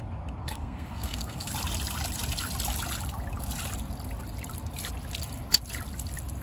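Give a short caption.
Water from an outdoor tap splashing and trickling onto a dog's legs and the concrete around a drain grate, a steady spatter with many small ticks of droplets.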